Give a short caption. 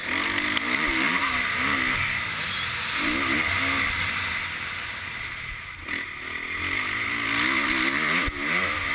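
Honda CRF450 dirt bike's single-cylinder four-stroke engine, heard from the rider's helmet, revving up and dropping back again and again as the rider accelerates, shifts and rolls off through the track's turns and jumps. Steady wind rush on the helmet microphone runs under it.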